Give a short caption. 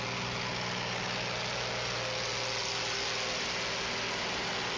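Large farm tractors driving past one after another on a paved road, their engines and tyres loud and continuous.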